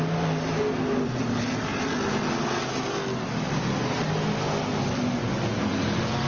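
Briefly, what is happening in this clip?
A field of dirt-track race cars running laps, their engines rising and falling in pitch as they go around.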